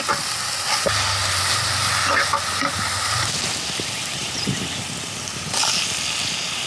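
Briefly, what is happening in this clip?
Chopped chili and garlic sizzling in hot oil in a clay pot, with a wooden spatula scraping and knocking against the pot as it stirs.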